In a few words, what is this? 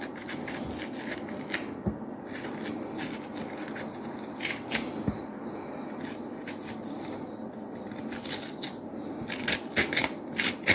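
spoon scraping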